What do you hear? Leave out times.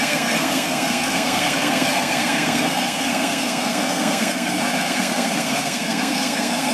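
Eurocopter AS350B2 AStar helicopter's Arriel turboshaft engine spooling up during start-up, a loud steady turbine whine rising slowly in pitch as the main rotor turns slowly and gathers speed.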